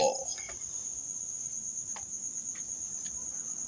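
Crickets chirping in a steady high trill, with a few faint clicks.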